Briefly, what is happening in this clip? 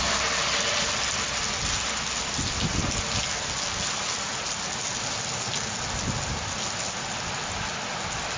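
Heavy rain pouring steadily.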